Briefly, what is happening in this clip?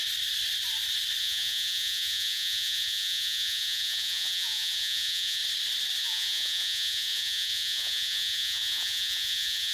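Steady, high-pitched drone of forest insects.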